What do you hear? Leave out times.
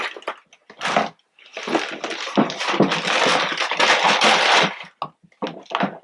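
Sheets of white wrapping paper rustling and crinkling as they are handled and pulled out of a sneaker box.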